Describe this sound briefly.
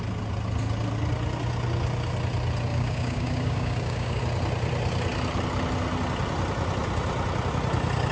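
John Deere 5045E tractor's three-cylinder diesel engine running at low revs while the tractor is driven slowly.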